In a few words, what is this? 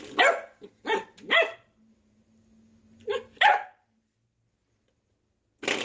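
dog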